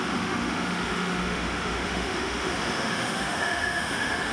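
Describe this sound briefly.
Class 180 diesel multiple unit running through the station: a steady engine drone and rail noise.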